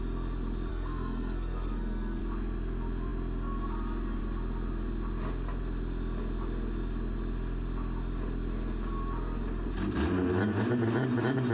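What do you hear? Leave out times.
Junior banger-racing car's engine idling steadily, heard from inside the stripped cockpit.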